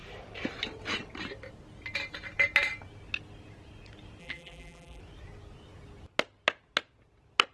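Clinks and knocks of a small glass paint jar and paintbrush being handled and dipped. Near the end comes a quick run of about seven sharp, separate taps.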